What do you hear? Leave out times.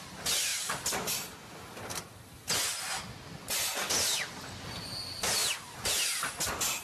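3D wire mesh panel welding machine running: a rapid, uneven series of loud clanks and air hisses from its pneumatic cylinders and welding heads.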